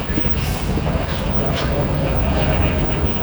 Selhurst Park - Crystal Palace FC - Crystal Palace Vs Man City crowd
Recorded at an English Premier League match between Crystal Palace and Man City. with 26,000 fans at Selhurst Park, the recording starts with a minutes silence in remembrance of local community members killed in a tram crash the week before. The recording then captures the atmosphere within Selhurst Park at various stages of the game. The ground is known in the EPL as being one of the most atmospheric, despite the limited capacity of only around 26,000. For the record Palace lost 2-1 with both Man City goals scored by Yaya Toure, in his first game back after being dropped by Pep Guardiola for comments from his agent several months beforehand.
London, UK